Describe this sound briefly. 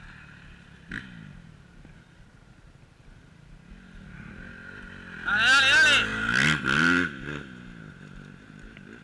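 Dirt bike engine idling steadily close by, while another motocross bike's engine runs and revs out on the track.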